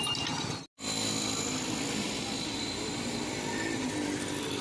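Steady roadside traffic hum, with a few light clicks near the start; the sound cuts out completely for a moment about a second in, then the traffic hum resumes.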